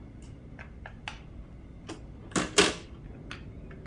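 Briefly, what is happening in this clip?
Clicks and clunks of a Nakamichi 600 II cassette deck being worked by hand: its piano-key transport buttons pressed and its cassette door opened and shut as a tape is loaded. A dozen or so sharp clicks.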